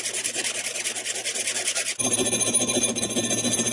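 Hand files rasping back and forth on a steel shuriken cut from table saw blade, clamped in a bench vise: even strokes of a round file in the curved edges. About two seconds in the sound changes abruptly to a thinner scraping as a needle file works the narrow cutouts.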